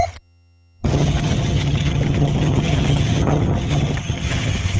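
Wind buffeting the microphone: a steady, loud rumble and hiss that starts about a second in, after a brief gap of silence.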